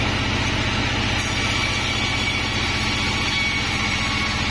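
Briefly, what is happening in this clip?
Band sawmill running steadily, its blade sawing through a kapok (randu) log: a constant motor hum under the hiss of the blade in the wood.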